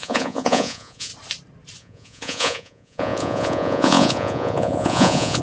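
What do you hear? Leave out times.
Tearing, crackling and scraping as the paper cone and surround of a ceiling speaker are ripped and cut out by hand.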